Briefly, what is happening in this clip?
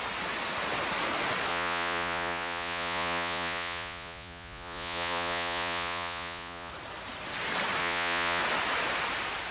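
Waves washing up on a sandy beach: a rushing surf that swells and falls back several times.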